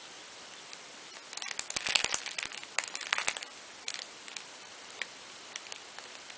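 Kitten's paws and claws scrabbling on a fabric playmat: a scratchy, crackling rustle starting about a second in and lasting about two seconds, then a few scattered light ticks.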